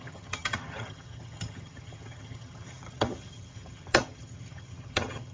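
Metal slotted spatula tapping and scraping against a nonstick frying pan as sausages are turned in simmering water: about six sharp clinks at uneven intervals, a quick pair about half a second in. A faint steady hum and the low hiss of the simmering water lie underneath.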